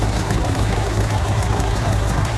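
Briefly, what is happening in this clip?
Several vintage tractor engines running steadily at low speed as small grey Ferguson tractors drive slowly past in a line, a continuous low drone.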